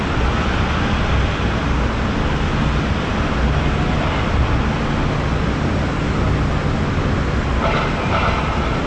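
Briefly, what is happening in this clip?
City street traffic: a steady rumble of cars and buses, with car horns honking a few times.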